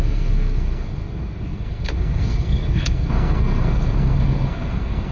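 A car being driven, heard from inside the cabin: a steady low engine and road rumble, with two sharp clicks about one and a half and two and a half seconds in.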